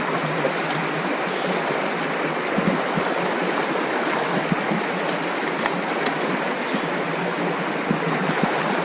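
Creek water flowing, a steady even rush, with a light knock near the end.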